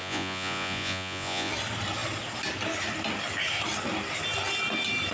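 Sugar syrup boiling in an aluminium pot, stirred with a steel ladle that clinks against the pot a few times. The syrup is being cooked down toward a one-string consistency.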